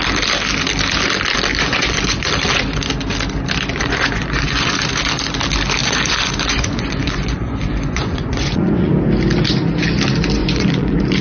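Plastic packaging crinkling as it is handled: a clear plastic bag and wrapped sweets rustled in the hands, with a brief lull about two-thirds of the way through.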